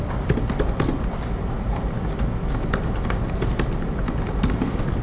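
Typing on a computer keyboard: irregular, quick keystroke clicks.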